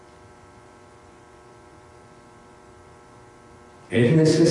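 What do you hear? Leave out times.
Steady electrical mains hum from the sound system, a stack of even tones.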